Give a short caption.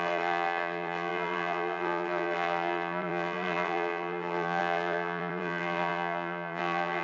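Large bronze church bells of Bremen Cathedral swinging and ringing together in a full peal.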